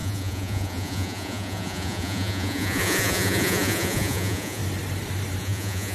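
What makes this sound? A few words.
waves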